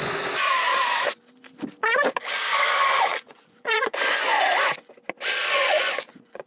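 Cordless drill boring a row of drainage holes through the side of a plastic 55-gallon barrel, in about six short bursts with brief pauses between holes.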